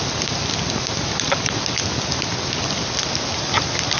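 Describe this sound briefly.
Small wood campfire crackling.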